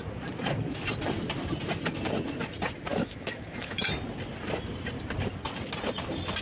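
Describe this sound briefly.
A shovel scraping and scooping through a pile of stone chips and sand on a concrete floor.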